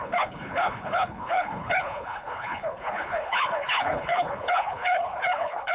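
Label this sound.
dog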